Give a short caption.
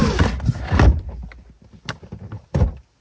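Gear being shifted and lifted out of a car's cargo area: thuds, bumps and rustling in about five separate bursts.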